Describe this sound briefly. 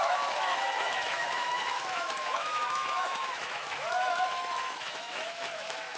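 Audience applauding, with voices calling out and cheering over the clapping.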